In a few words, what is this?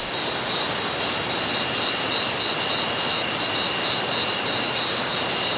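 crickets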